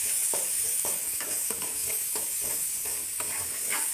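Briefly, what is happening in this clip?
Tomatoes and onion masala frying in a metal kadai, sizzling steadily while a steel spoon stirs and scrapes the pan with frequent clicks.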